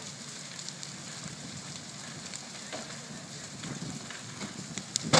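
A large structure fire crackling steadily, with scattered small pops and one sharp loud crack about five seconds in.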